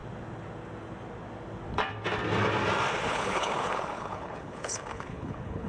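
Wheeled excavator's diesel engine running steadily. About two seconds in, its steel bucket knocks down on the gravel and then scrapes loudly along the ground into a sand pile for a couple of seconds, with another short clank about five seconds in.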